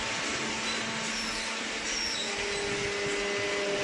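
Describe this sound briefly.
Steady whirring hum and hiss of a running hydraulic waste-paper baler, even in level, with a few faint steady tones.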